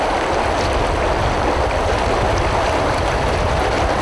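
Steady rush of a clear, shallow river running over stones.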